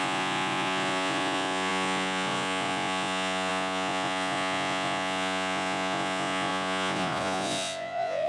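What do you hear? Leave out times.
1995 Cadillac V8 revving up and held at high revs through a tyre-smoking burnout, its spinning rear tyres adding a hiss.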